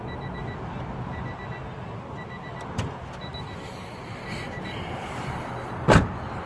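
1994 Honda Civic's warning chime beeping about once a second over a steady low hum, with a sharp click about two and a half seconds in and a loud thump near the end.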